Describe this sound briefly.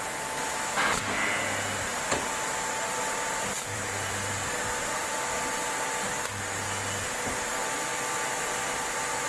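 Flash butt welder humming steadily, with a few clicks.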